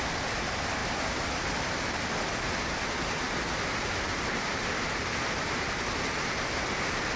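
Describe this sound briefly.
Flash-flood torrent of muddy water rushing past, a loud, steady rushing noise.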